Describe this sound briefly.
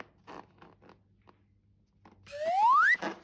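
Balloons and slime being handled.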